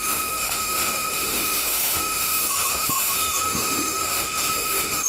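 Steady, high insect drone, with faint scattered clicks and ticks; the sharpest tick comes a little after four and a half seconds in.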